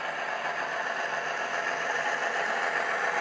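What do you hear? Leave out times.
HO-scale model diesel locomotive's onboard sound system playing a diesel engine, mixed with model freight cars rolling on the track.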